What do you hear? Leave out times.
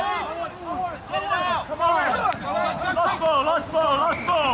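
Several men's voices shouting over one another in short, overlapping calls and yells.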